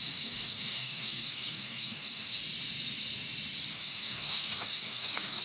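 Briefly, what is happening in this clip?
A loud, steady, high-pitched insect chorus.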